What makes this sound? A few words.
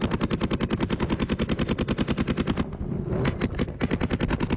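paintball marker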